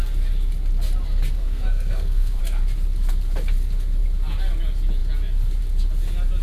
Puli Township, Nantou County - Inside the bus
Inside the bus
Nantou County, Taiwan, 6 May 2016